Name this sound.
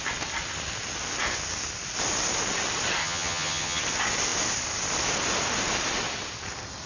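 griddle sizzle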